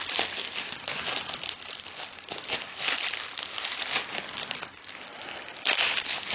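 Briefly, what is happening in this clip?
Plastic wrapping and packing tape crinkling and being pulled and torn off a mailed package, in irregular small crackles.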